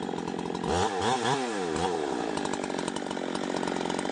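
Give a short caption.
Two-stroke chainsaw: a few short sputters.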